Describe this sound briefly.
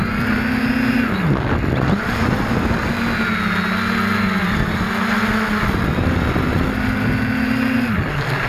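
SK450KK2 quadcopter's four electric motors and propellers buzzing, heard up close from the onboard camera in flight.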